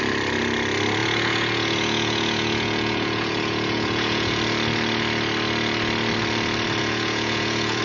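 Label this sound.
boat engine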